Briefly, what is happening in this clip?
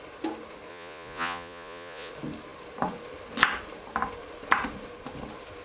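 Chef's knife chopping carrots on a wooden cutting board.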